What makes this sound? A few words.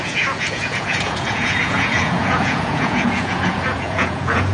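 duck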